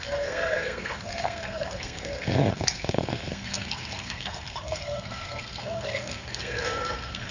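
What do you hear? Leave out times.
Water welling up through a honeycombed limestone boulder in a disappearing fountain and trickling down over the stone, with many small drips and splashes.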